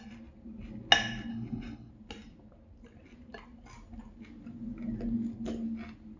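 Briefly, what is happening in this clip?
A spoon scraping and clinking against a glass cereal bowl between mouthfuls of chewed Frosted Flakes in milk.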